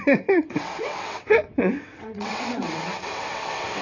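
Voices and laughter, then about two and a half seconds in a small electric blower switches on and runs with a steady hiss, blowing on freshly applied henna on a hand.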